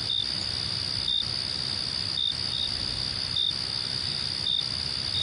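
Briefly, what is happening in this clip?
Insects chirping.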